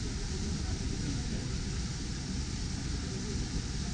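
Busy hall ambience: a steady low rumble with indistinct crowd chatter.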